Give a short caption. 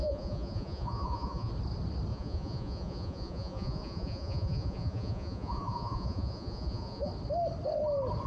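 Caged turtledove cooing.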